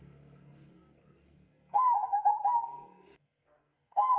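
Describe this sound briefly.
Zebra dove (perkutut) cooing.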